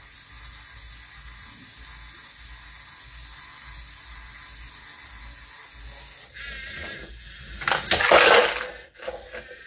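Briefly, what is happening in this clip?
LEGO robot's motors whirring faintly and steadily as the grabber and track lift the toy trash can.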